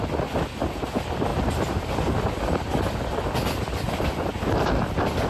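Wind buffeting the microphone at the open door of a moving express train, over the steady rumble and rattle of the coach running on the track.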